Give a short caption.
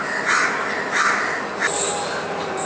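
A crow cawing.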